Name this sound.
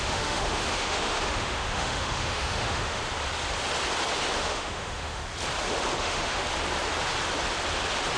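wind and waves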